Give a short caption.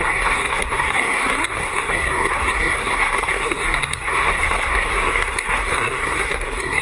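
Carcross buggy's engine heard from a camera mounted on the car, revving up and down repeatedly as it is driven hard round a dirt track.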